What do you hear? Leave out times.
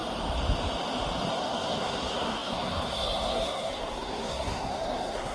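Radio of a National FM45 radio-cassette recorder playing a steady rush of static with no clear station coming through; the reception is poor because the set's antenna is missing.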